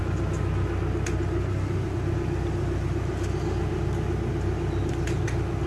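A motor vehicle's engine running steadily: a low, even drone with a constant hum, and a few faint clicks.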